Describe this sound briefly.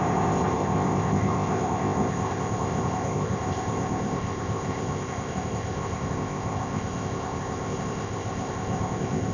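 LG Direct Drive front-loading washing machine running a wash cycle: a steady hum and whir of the direct-drive motor turning the drum with laundry inside.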